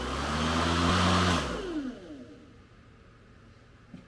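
EGO LM2100 cordless electric lawn mower's motor and blade spinning up with a rising whine, running at full speed for about a second, then coasting down with a falling whine about two seconds in. It runs now after a control board (PCB) swap, which cured the mower cutting out as if the battery were dead.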